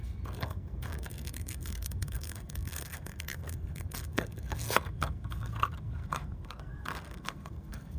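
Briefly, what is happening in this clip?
A few sharp clicks from a multitool's metal pliers and blades being handled.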